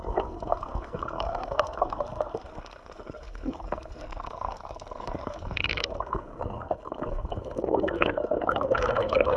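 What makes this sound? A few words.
water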